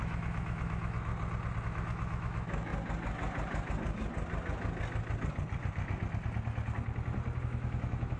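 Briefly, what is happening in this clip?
Ursus C330 tractor's two-cylinder diesel engine being started.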